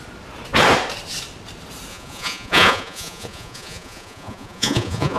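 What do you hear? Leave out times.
Plastic car-radio parts being set down and handled on a metal workbench.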